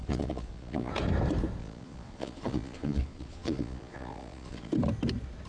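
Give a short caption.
Spinning reel being cranked, with irregular knocks and thumps on the plastic kayak hull.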